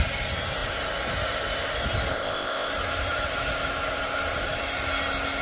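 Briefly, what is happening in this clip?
Small handheld craft heat gun running steadily, its fan blowing hot air with a steady hiss and whine.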